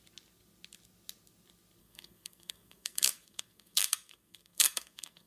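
Paper wrapping and tape being torn and pulled off a rigid plastic trading-card holder by hand: a series of short, sharp crackles and rips, the loudest about two and a half, three and a half and four and a half seconds in.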